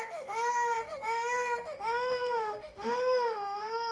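Young child crying hard: a string of wails about a second each, rising and falling in pitch, one after another. The child is protesting being made to take a nap.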